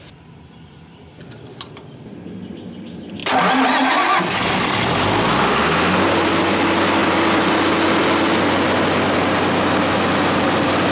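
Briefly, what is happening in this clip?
Large irrigation-pump generator engine starting: a few clicks.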